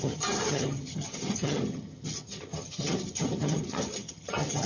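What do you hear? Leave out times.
Wiring being handled: plastic corrugated conduit, wires and connectors rustling and clicking irregularly as they are pushed and sorted.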